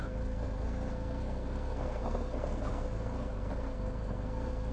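BMW GS Adventure motorcycle's engine running steadily while the bike is ridden over rough rock and dirt, a low rumble with a constant steady tone over it.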